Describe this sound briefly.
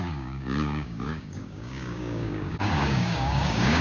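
Dirt bike engines revving hard off-road, their pitch climbing and falling again and again as the throttle is worked.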